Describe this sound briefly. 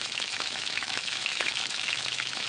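Beef burger patty sizzling on a flat-top griddle: a steady crackle of fine pops.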